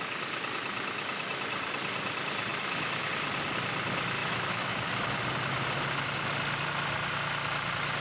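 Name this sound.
tractor engine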